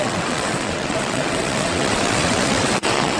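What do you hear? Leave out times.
Ocean surf breaking against a concrete harbour jetty: a continuous, even roar of waves and spray.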